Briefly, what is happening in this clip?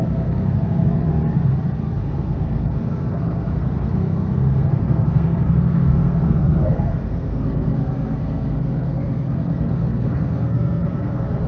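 Mercedes-Benz Citaro G articulated bus with its OM457hLA diesel engine and ZF Ecomat automatic gearbox running under way.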